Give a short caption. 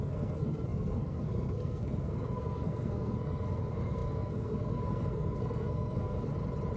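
Steady running noise of a moving vehicle: a constant low rumble with a thin, even whine above it, unchanging throughout.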